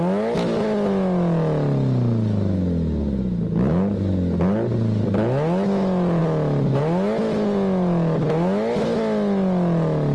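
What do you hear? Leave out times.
Subaru WRX STI's turbocharged EJ flat-four, fitted with equal-length headers, an Invidia catted downpipe and a Greddy Ti-C exhaust.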